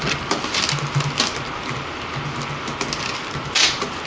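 Packaging being handled by hand: scattered light clicks and taps, with one sharper snap near the end.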